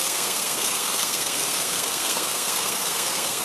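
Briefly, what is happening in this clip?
Steady rain falling, an even dense hiss with a few faint individual drop taps.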